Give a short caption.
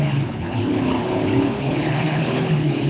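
Engine of a lifted off-road pickup truck revving hard and unevenly as it crawls over a rough slope, its pitch rising and falling again and again.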